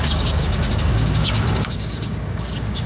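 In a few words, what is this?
birds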